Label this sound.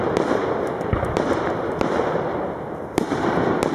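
fireworks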